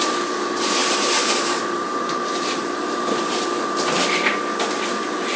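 A steady mechanical hum with a constant high whine and a hiss over it, with a few faint ticks.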